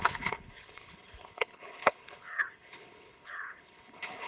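A crow cawing twice, about halfway through and again a second later. Around the caws are sharp wet slaps and rustles from hands handling marinated whole chickens on a banana leaf; the loudest slap comes about two seconds in.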